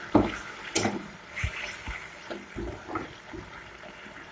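A spatula stirring small potatoes and peas in thin curry liquid in a kadai: a series of light knocks and scrapes against the pan, the sharpest about a second in, over the faint steady noise of the simmering liquid.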